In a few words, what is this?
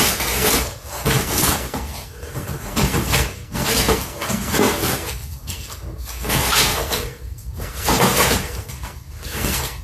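packing wrap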